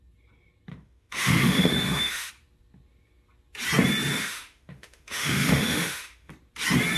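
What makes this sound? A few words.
drill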